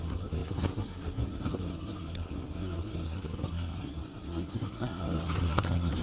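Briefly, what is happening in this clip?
Wind buffeting the microphone and water rushing and spraying past the hulls of a Hobie 20 catamaran sailing fast.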